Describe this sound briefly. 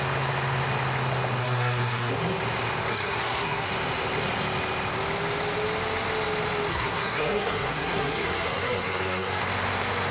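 Diesel engine of a Mack off-road truck running steadily, driving the hydraulics that fold a Schwing concrete pump boom.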